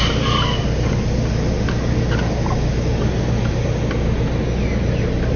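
Chickens in a poultry barn: a short, high-pitched chicken call at the very start, then a few faint clucks over a steady low hum.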